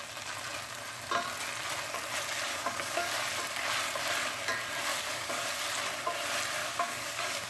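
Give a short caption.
Onions, bell peppers and carrots sizzling in oil in a stainless steel pot while a wooden spatula stirs them.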